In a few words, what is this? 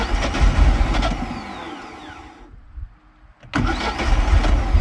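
boat engine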